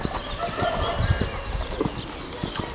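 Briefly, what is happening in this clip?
Hoofbeats of a ridden horse cantering on the soft dirt footing of an arena, a steady run of short thuds and clicks.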